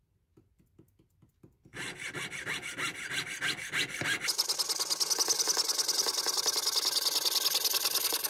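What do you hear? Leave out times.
Jeweller's piercing saw cutting a thin silver sheet.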